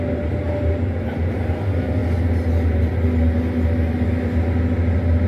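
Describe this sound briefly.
Doosan crawler excavator's diesel engine running steadily under load as the machine works its way out of a muddy pit, with higher tones that come and go over the low engine drone.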